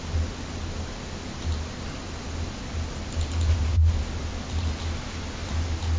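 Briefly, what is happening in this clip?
Computer mouse clicks: scattered light clicks.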